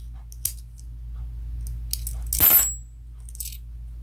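Korean 500-won coins clinking as they are handled and dropped while being sorted by hand: a single click about half a second in, then a louder clatter of coins with a brief metallic ring about two and a half seconds in.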